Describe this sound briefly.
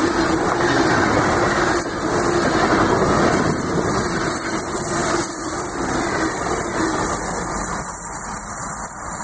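A Deutsche Bahn Intercity passenger train passing close at speed: a loud, steady rush of coach wheels on the rails.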